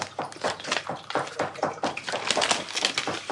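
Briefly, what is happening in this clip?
Seal wrapping being peeled and torn off a new iPhone 12 mini box.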